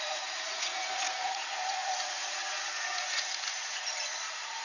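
Light clicks and rubbing of a cable and small fittings being handled and arranged inside a tool cabinet, several taps in the first half, over a faint wavering background tone.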